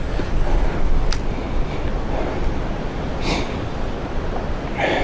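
Wind buffeting the microphone at the pond's edge, a steady low rumbling hiss, with a single sharp click about a second in and two brief rustling swells later on.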